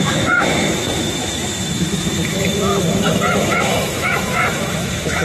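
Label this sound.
duck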